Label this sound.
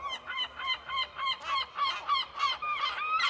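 bird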